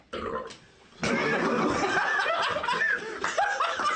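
A person belching after gulping soda, then a group bursting into loud laughter and shouting about a second in.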